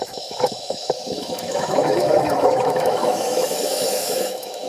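Scuba diver's exhaled bubbles gurgling past the underwater camera housing for about three seconds, from about one and a half seconds in, after a run of scattered clicks.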